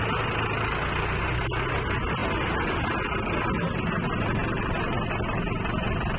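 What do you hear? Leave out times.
Mahindra 575 DI 45 hp diesel tractor running steadily under load while driving a 36-blade Gomathi rotavator through the soil.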